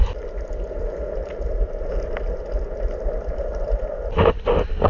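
Water heard from below the surface: a steady, muffled watery hum with a low rumble, after a sharp splash at the start. Several sharp splashes and knocks come near the end.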